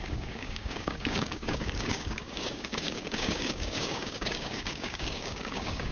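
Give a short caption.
Orbea Rise mountain bike rolling along a trail, its tyres crunching over dirt and stones and the bike rattling over bumps, with a constant rushing of wind on the microphone.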